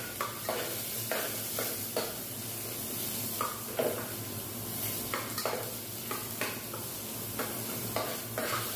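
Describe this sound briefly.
Sautéing in a stainless steel saucepan: a spoon stirring and scraping against the pot over sizzling oil.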